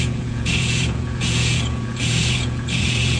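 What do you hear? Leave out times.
Vertical milling machine spindle running steadily while cutting holes in an aluminium plate.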